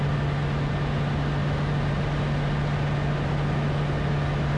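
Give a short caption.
Motorcycle engine running at a steady cruising speed under loud wind noise on the microphone.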